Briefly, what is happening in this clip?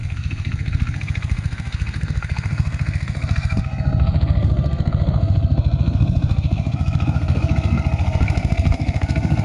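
Two-wheeled power tiller's single-cylinder diesel engine chugging steadily under load while its rotary tiller churns the soil. It grows louder as the machine approaches.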